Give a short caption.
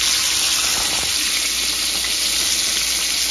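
Breaded pork chops shallow-frying in hot oil in a cast-iron skillet over medium-high heat, a steady sizzle.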